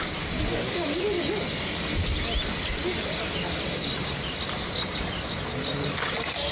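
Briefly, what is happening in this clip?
C12 steam tank locomotive getting under way, faint and distant.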